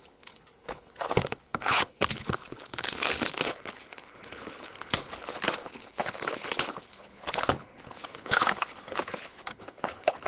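Plastic shrink wrap being torn and peeled off a trading-card hobby box, a dense run of crinkling and crackling. Near the end the cardboard box and its foil packs are handled.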